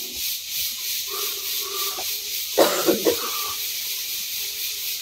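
A steady high hiss with a soft pulsing throughout, under faint distant voices. A brief, louder burst of a person's voice comes about three seconds in.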